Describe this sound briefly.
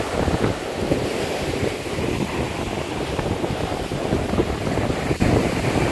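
Sea surf breaking on a beach, with wind buffeting the microphone.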